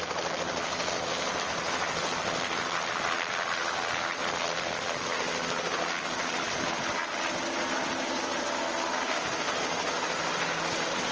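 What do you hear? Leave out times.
Bell 206-type turbine helicopter running on the pad with its two-blade rotor turning.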